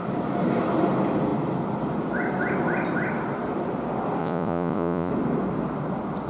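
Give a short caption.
Jet engine noise of a Boeing 777-200ER passing low overhead on landing approach with its gear down.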